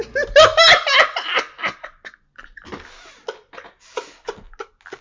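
A man laughing hard: a loud burst of laughter about half a second in, then a string of short, quieter, breathy laughs that trail off.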